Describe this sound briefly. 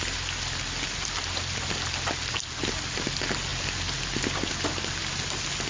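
Steady rain falling on a wet asphalt road: a constant hiss dotted with many separate drop ticks.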